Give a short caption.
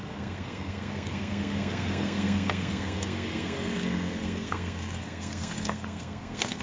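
Hands working in dry leaf litter, soil and roots at the base of a fig sapling, giving scattered small clicks and snaps, over a steady low engine hum.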